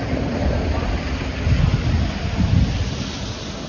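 Wind buffeting the microphone: an uneven low rumble that swells in gusts, strongest in the middle, over a steady outdoor hiss.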